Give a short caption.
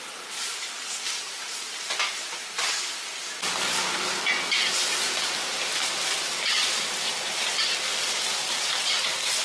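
Pad Thai noodles sizzling as they stir-fry in a wok, with a metal ladle scraping and clinking against the pan as they are turned.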